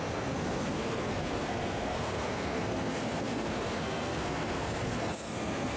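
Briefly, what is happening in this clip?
Empty autorack freight cars rolling past at close range: a loud, steady rumble of steel wheels on the rails.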